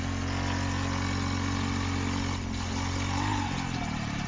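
Small dirt bike engine running at a steady speed, easing off briefly a little past the middle and then picking back up.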